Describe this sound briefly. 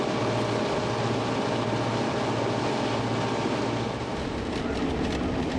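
T-class diesel-electric locomotive running under way, heard from the cab: a steady engine note over the noise of wheels on rail.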